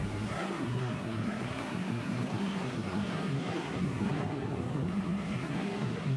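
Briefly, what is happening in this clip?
Monster truck engine running loud and steady, its pitch shifting a little with the throttle.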